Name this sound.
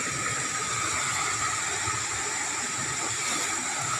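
ambient noise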